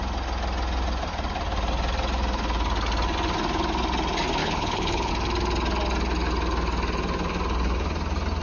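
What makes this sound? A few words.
tractor engine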